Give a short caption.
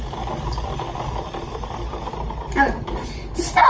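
Water sloshing and lapping as a toy submarine is pushed around by hand in a shallow tub of water.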